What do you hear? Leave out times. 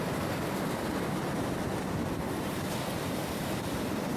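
Surf washing against the shore in a steady rush, with a few louder washes, and wind buffeting the microphone.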